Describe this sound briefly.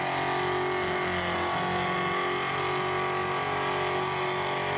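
Holden VP Commodore V8 engine held at high revs in a burnout.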